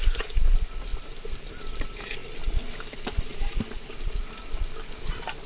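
Metal ladle knocking and scraping against a clay cooking pot and a steel plate as thick chicken gravy is spooned out, a few light clinks in all. Under it a steady low rumble of wind on the microphone.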